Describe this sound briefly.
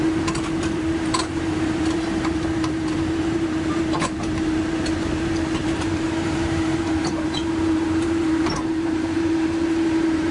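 Doosan DX225LCA excavator's diesel engine running steadily with a constant droning tone.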